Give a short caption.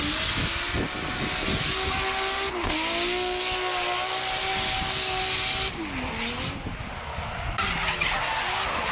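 Drift car sliding through a corner with its engine revving hard, the pitch climbing and dropping again and again with the throttle. Long stretches of tyre squeal run over it.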